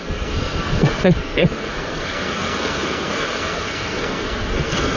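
Small surf washing onto a sandy beach, a steady hiss with wind on the microphone. About a second in, a man's voice makes two or three brief sounds that stand out above it.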